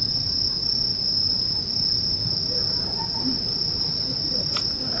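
Crickets chirring in a steady, high-pitched, unbroken trill. A few faint clicks come near the end.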